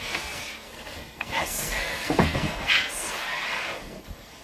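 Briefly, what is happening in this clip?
Mattress being lowered and settled onto a wooden bed frame.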